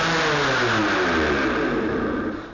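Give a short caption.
A two-stroke dirt bike's engine catches within the first couple of kicks after a rebuild and runs loudly and steadily, its pitch falling away as it leaves. Later, other dirt bike engines rev up and down.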